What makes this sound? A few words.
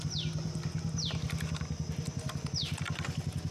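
engine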